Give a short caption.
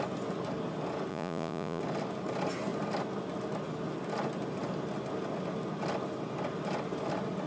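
Cabin noise inside a VDL Bova coach driving at speed: a steady drone of engine and tyres on the road, with light clicks and knocks from the cabin scattered through it.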